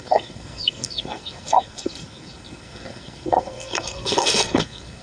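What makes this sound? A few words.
chicken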